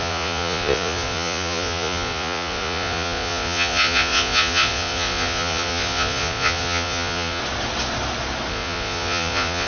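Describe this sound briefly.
Hand sanding of a plastic helmet shell with a very fine abrasive on a foam sanding pad, scuffing the surface for primer: a steady scratchy rubbing.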